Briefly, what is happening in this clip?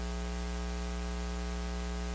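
Steady electrical mains hum with a faint hiss over it, unchanging, with no other sound.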